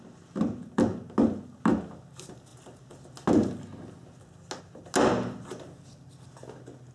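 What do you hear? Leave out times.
Irregular plastic clicks, taps and knocks as a 1997 Nissan Maxima's side combination lamp housing and bumper trim are handled.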